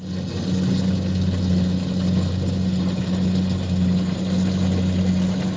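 Kubota DC-70 rice combine harvester running steadily under load as it cuts and threshes: a constant diesel engine drone with a dense rushing noise from the cutting and threshing works.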